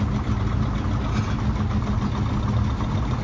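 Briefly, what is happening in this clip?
Vintage tractor engines running steadily at low speed as the tractors drive slowly past one after another.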